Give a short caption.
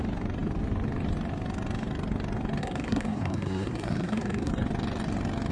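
Klotok boat's inboard engine running steadily under way, a constant low drone with no change in speed.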